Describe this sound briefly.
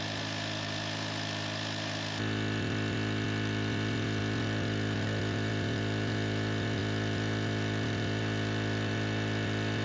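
Koshin Hi-Dels SEV-25F four-stroke engine pump running at a steady, even speed.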